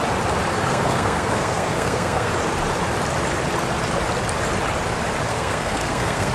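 Shallow rocky creek flowing over stones: a steady, even rush of water.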